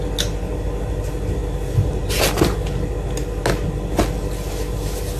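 A few short crackles and taps from hands handling food at the table, the loudest a little over two seconds in, over a steady low hum.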